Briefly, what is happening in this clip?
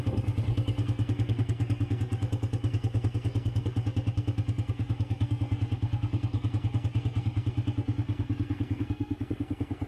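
Suzuki Raider R150's single-cylinder four-stroke engine idling with an even exhaust beat at the muffler, the catalytic converter removed from inside the pipe.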